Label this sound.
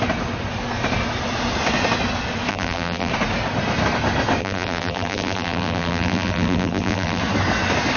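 freight train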